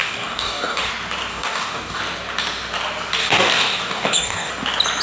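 Table tennis ball clicking sharply off bat and table as a rally starts, a few scattered ticks with the loudest about three and a half seconds in.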